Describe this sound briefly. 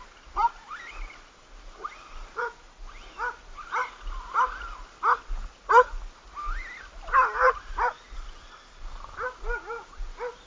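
Several dogs barking over and over, many short barks in quick runs, as they chase a radio-controlled car.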